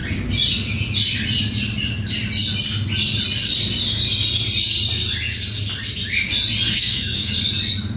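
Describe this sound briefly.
A colony of cockatiels chattering, with many overlapping chirps and squawks, over a steady low hum.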